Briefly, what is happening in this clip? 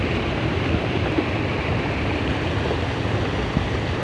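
Steady rush of water from a waterfall and stream.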